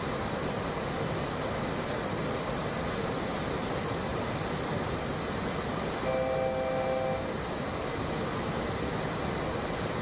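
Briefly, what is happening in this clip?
Steady rushing of airflow and engine noise on the flight deck of a Boeing 737-400 Classic during the approach.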